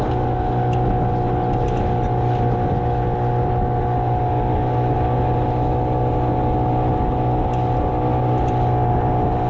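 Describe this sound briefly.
Hangkai 15 hp outboard motor running steadily, pushing an inflatable boat across open water.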